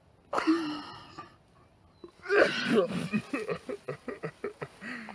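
A woman sneezing, her nose tickled with a piece of hay: a loud sneeze about half a second in, another loud burst near the middle, then laughter in quick bursts.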